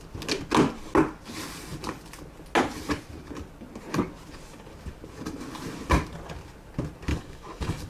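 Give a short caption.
Long cardboard shipping box being opened and handled by hand: scraping and rustling of cardboard with scattered sharp knocks.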